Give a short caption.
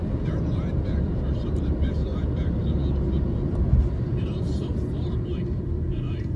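Car road noise heard from inside the cabin.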